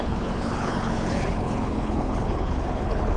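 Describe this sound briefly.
Steady low rumble of motor-vehicle traffic at a highway roadside.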